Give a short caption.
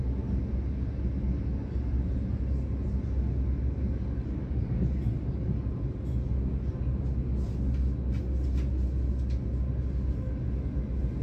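A train running with a steady low rumble, with scattered light clicks and rattles over it.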